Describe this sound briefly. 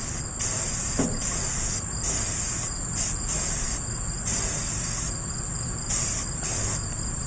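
Gravity-feed paint spray gun hissing in repeated bursts of varying length as the trigger is pulled and released. A steady high insect chirping runs underneath. A low machine hum.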